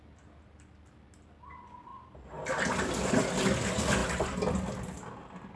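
Kitchen tap running onto hands being rinsed in a stainless steel sink: the water comes on about two and a half seconds in, runs for a couple of seconds and tapers off.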